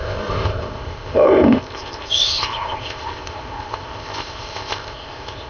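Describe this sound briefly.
Newborn cougar kittens mewing.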